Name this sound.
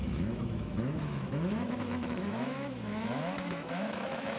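car engine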